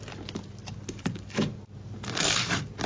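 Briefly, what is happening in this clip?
Hands squeezing and kneading slime, making quick sharp clicks and pops in irregular clusters as trapped air bursts.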